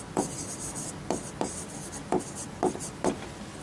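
Pen strokes on a touchscreen whiteboard: about eight short, irregular taps and ticks as a word is handwritten on the screen.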